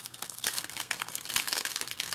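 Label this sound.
wrapper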